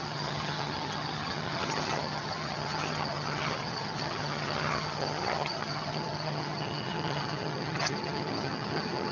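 Steady high-pitched insect drone over an even background hiss, with a few faint clicks and a low hum coming in about six seconds in.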